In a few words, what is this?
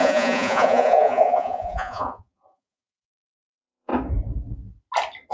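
pouring water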